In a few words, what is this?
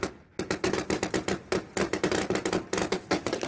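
gunfire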